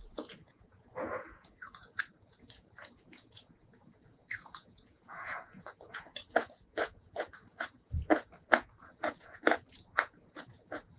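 Close-miked chewing of a mouthful of rice and curry eaten by hand, with wet mouth smacks and clicks that come two or three times a second in the second half.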